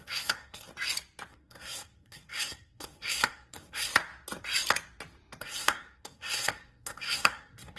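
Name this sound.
knife sharpener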